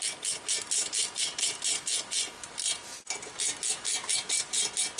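Hand ratchet clicking in quick, even strokes, about four to five a second, as a 7 mm Allen bit on it runs in a brake caliper guide pin. There is a brief break about three seconds in.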